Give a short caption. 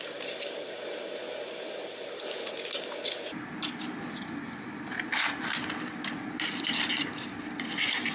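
Paper card being handled, folded and pressed together by hand: scattered light taps, rustles and scrapes of card against card and the cutting mat.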